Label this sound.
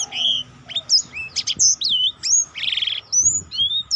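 canary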